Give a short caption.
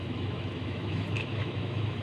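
Farm tractor engine running steadily as it tows a loaded trailer away, slowly fading.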